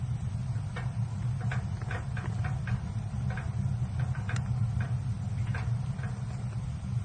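Wood fire crackling in a Gstove tent stove: irregular small pops and ticks over a steady low rumble.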